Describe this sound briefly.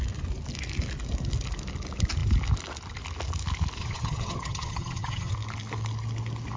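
Egg frying in butter in a small cast iron skillet: a steady sizzle.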